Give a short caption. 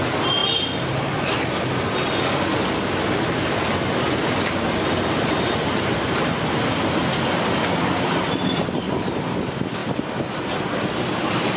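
Masala vadas deep-frying in a large kadai of hot oil, sizzling steadily, with street traffic mixed in behind.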